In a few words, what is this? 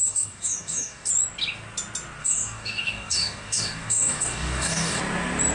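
thrush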